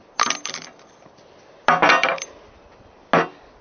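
Metal clanks as steel hydraulic-cylinder parts and a screwdriver are handled and set down on a steel work table during seal removal. There are three separate clatters, the middle one ringing briefly.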